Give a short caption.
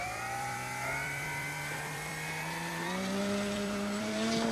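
RC model floatplane's motor and propeller throttling up for a takeoff run on water.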